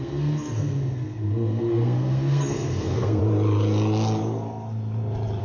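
Mitsubishi Lancer Evolution X's turbocharged 2.0-litre four-cylinder running under throttle on a run past, its engine note rising and falling, breathing through an aftermarket AMS cold-air intake with an HKS blow-off valve fitted.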